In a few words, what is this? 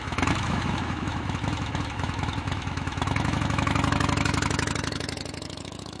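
motorcycle engine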